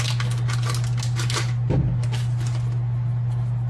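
Paper butter wrapper crinkling and rustling as a half stick of butter is peeled open by hand, with a soft thud about two seconds in as a piece of butter drops into the saucepan. A steady low hum runs underneath.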